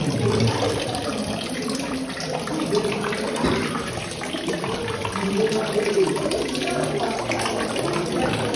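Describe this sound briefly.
Cave spring water falling in a thin stream from the rock face and splashing onto the stones below, a steady trickling and splashing.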